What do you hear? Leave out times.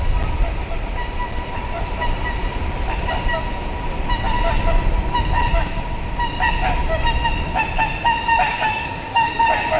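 Swans calling in flight.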